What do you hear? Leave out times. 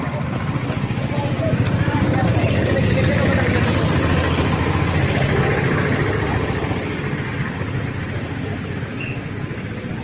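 A vehicle passing.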